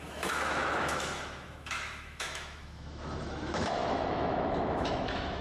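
A homemade wooden guillotine's blade drops and strikes a small ball on the wooden base, giving one heavy thud about three and a half seconds in, followed by a ringing tail. Several lighter knocks come in the first half.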